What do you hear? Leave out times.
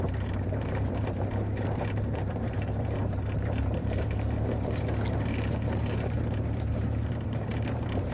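Chevy Blazer driving over a gravel riverbed: a steady low engine drone under a wash of tyre and road noise.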